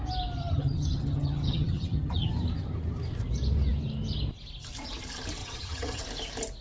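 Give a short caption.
Small birds chirping over and over above a low steady rumble.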